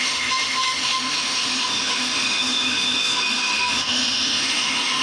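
Pencil-type rotary grinder with a small sanding drum running steadily with a high whine and hiss, sanding the freshly case-cut aluminium crankcase to smooth its rough machined finish.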